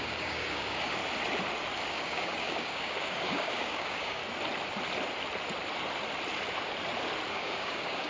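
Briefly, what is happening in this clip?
Fast river current rushing steadily over a shallow riffle.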